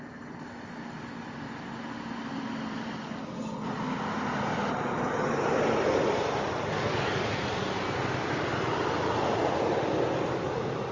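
A vehicle passing by: road noise swells from about three and a half seconds in, is loudest in the middle and fades toward the end, over a faint steady low hum.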